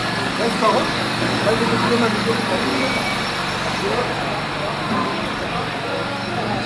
Hühnermarkt, Frankfurt am Main, Deutschland - 14th of August 2018 Teil 5
Fifth and last part of the recording on the 14th of August 2018 in the new 'old town' that is supposed to be opened in late September. Already a lot of guides are leading through this new area, explaining buildings and constructions. The bells of the catholic church are calling for the evening mass. The fountain of the Hühnermarkt is audible. Several voices from visitors. Some motifs are repeated: the little chapel, that is already mentioned in the first part, the character of the 'old town', the barber shop is again audible....